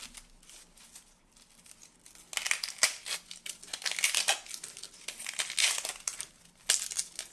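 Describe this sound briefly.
Dry, papery onion skins crackling and tearing as they are peeled off with a knife, in irregular bursts with quieter gaps, with a couple of soft knocks.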